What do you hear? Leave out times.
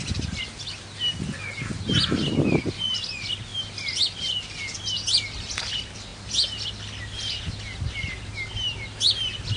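Forest birds chirping throughout in many short calls.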